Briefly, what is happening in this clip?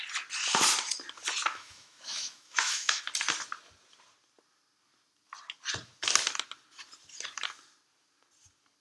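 Hole-punched sheets of paper being handled and turned over: two spells of crackling paper rustle.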